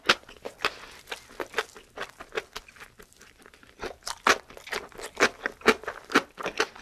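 Close-miked crackling and crinkling of a small seaweed-wrapped gimbap roll being handled and bitten into, with mouth and chewing sounds. It is a quick run of short, crisp crackles that gets busier in the second half.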